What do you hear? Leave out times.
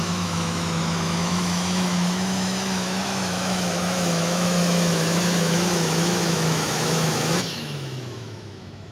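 Hot Farm class pulling tractor's turbocharged diesel engine at full throttle during a pull.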